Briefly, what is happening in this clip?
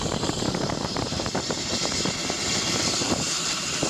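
Peckett 0-4-0 tank locomotive running along the line, heard from beside its cab: a steady rush of wind on the microphone over the rumble of the wheels and running gear on the track.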